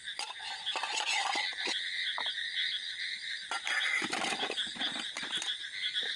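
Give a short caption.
A steady chorus of frogs croaking in the night, pulsing without a break.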